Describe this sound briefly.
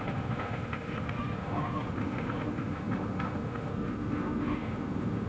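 Voices of players and spectators calling out across a soccer field, many short shouts with no words made out, over a steady low hum.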